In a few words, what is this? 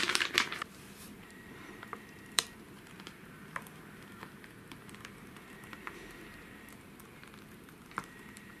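palette knife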